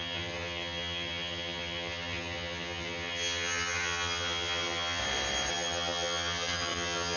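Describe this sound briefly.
Table saw running steadily as poplar boards are ripped to width along the fence.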